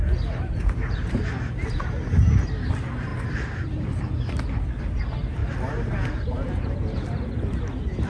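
Footsteps knocking on a wooden pier's plank deck, with a steady low rumble underneath and one louder thump about two seconds in.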